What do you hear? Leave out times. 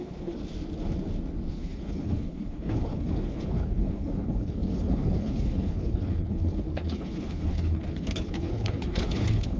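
Thunderstorm wind rumbling steadily on the microphone.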